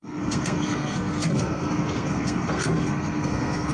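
A steel wheeled material cart rumbling and rattling over a rough concrete roof, with several sharp metallic clanks; the loudest knock comes about one and a half seconds in. A steady low hum runs underneath.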